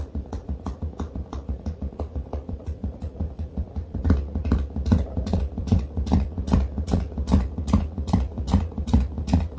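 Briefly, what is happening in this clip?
No-input feedback from a Behringer MX602 mixer, its outputs patched back into its inputs, pulsing in a fast steady rhythm of low, clicky throbs.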